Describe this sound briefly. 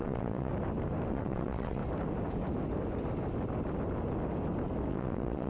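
Wind buffeting the camera microphone while a mountain bike is ridden on a trail: a loud, steady rumble with a few faint clicks.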